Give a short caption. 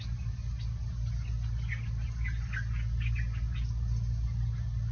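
Steady high-pitched drone of insects.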